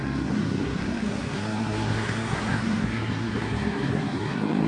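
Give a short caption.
An engine running with a steady low hum.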